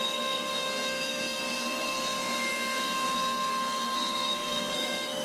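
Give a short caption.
CNC router spindle milling a curved profile into laminated MDF: a steady loud cutting noise with several whining tones.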